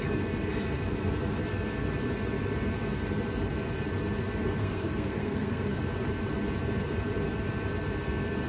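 A steady machine hum with an even hiss and a few faint high steady tones, unchanging throughout.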